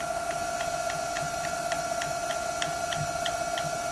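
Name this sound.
milling machine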